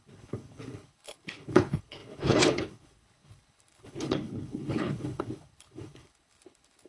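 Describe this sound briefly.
A metal spoon scraping and clinking in a ceramic bowl and a dog licking food off it, in short bursts.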